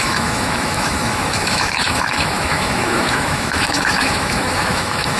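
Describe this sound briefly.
Cat eating raw food from a plastic bowl: irregular small clicks and smacks of chewing and licking, in scattered clusters.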